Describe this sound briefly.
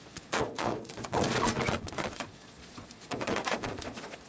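Steel panels and parts of a gas dryer knocking, clanking and rattling as it is pulled apart by hand, with clicks of a hand tool, in irregular clusters.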